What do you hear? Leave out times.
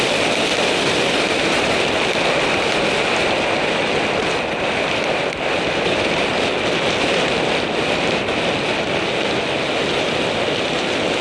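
Wind rushing over the microphone of a camera riding on a bicycle during a downhill run on a paved road.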